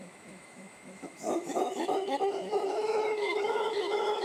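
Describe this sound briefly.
Mantled howler monkeys calling.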